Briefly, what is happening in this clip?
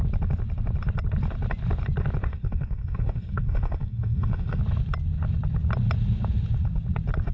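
Vehicle driving fast on a rough dirt road, heard from inside the cabin: a steady heavy low rumble of tyres and suspension, broken by frequent short knocks and rattles from the bumps.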